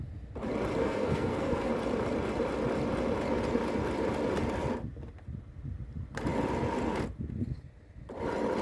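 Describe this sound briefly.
SewMighty mini portable sewing machine running at a steady speed as it stitches a straight seam.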